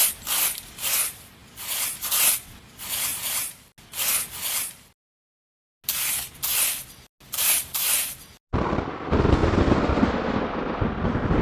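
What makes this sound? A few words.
brush on sand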